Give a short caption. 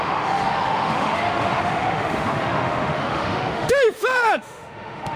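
Youth basketball game sounds in a gym: a basketball bouncing and shoes squeaking briefly on the court, over steady crowd chatter that echoes in the hall.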